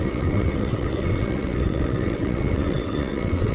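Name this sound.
electric train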